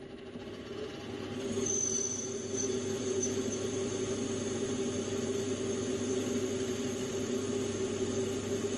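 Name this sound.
metal lathe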